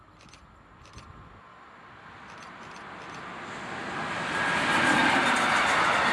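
Container freight train hauled by an electric locomotive approaching and passing close by, its rumble of wheels on rails swelling steadily and loud from about four seconds in as the wagons go past.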